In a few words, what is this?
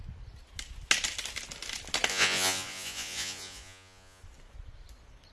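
branches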